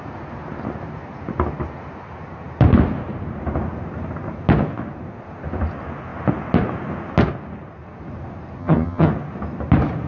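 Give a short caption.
Aerial firework shells bursting: about a dozen sharp booms at irregular intervals, each trailing off in a short echo.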